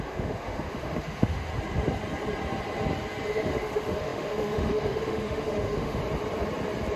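Electric passenger train moving through the station with a rumble of wheels on track. There are a couple of sharp clicks about a second and a half and two seconds in, then a steady motor whine from about two and a half seconds.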